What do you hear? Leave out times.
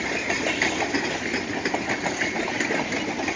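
Freight train cars rolling past: steel wheels on the rails give a steady clatter thick with rapid clicks, with no break.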